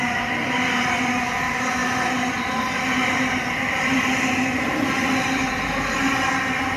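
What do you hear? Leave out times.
Electric multiple unit train running past at speed, close alongside.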